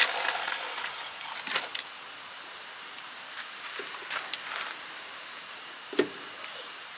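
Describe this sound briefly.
Handling and tool noise.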